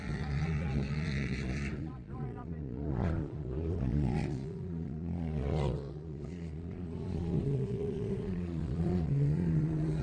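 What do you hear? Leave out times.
Engines of several 1000cc side-by-side UTVs racing on a dirt track, revving hard and easing off as they pass, so the pitch keeps rising and falling.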